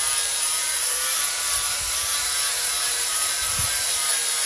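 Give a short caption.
Electric angle grinder with a sanding disc running at a steady, constant-pitch whine as it sands surface rust and peeled paint off a cast-iron engine water hopper.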